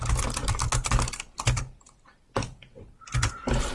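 Typing on a computer keyboard: a quick run of keystrokes for about two seconds, then a pause and a few more scattered clicks.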